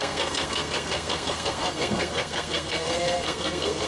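Hydraulic breaker on a Caterpillar excavator hammering rock with rapid, even blows, about five a second, over the steady running of the excavator's diesel engine.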